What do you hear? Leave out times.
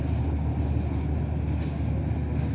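Steady low drone of a diesel engine from a train at the station, running evenly, with a faint haze of rail and station noise above it.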